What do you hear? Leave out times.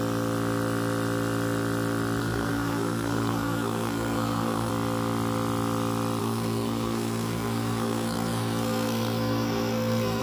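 Tuxing high-pressure PCP air compressor running steadily under load, a continuous motor-and-piston hum, as it charges from an empty gauge toward 3,000 psi.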